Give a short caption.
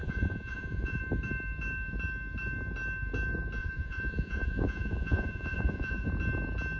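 Grade-crossing warning bell ringing steadily while the signals flash, over a continuous low rumble.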